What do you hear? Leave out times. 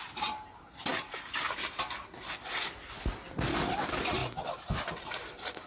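Hand mixing flour and water into bread dough in a large metal basin.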